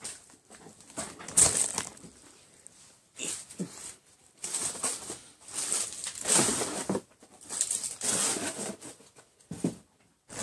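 Cardboard shipping box being opened and handled, its flaps and packing rustling and scraping in irregular bursts, with a sharp bump about one and a half seconds in.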